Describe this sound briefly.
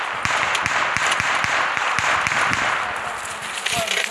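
Belt-fed machine-gun fire.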